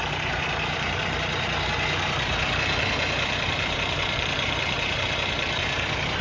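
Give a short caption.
Cummins ISX inline-six diesel idling steadily at operating temperature, heard up close in the open engine bay.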